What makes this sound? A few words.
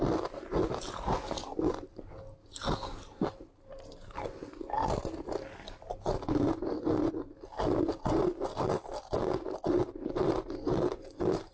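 ice chewing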